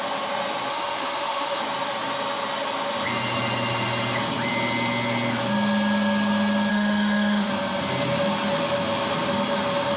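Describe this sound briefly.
Tormach PCNC 770 CNC milling machine running, with a steady spindle whine.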